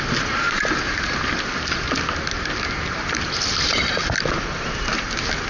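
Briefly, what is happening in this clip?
Spinning fishing reel being cranked, a steady whir with scattered light clicks and ticks.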